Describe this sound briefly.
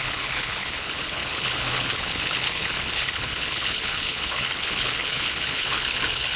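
Cevapcici sizzling on a very hot Severin electric steak board grill: a steady, even hiss of meat fat frying on the grate.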